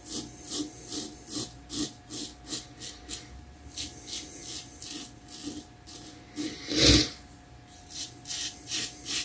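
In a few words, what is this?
safety razor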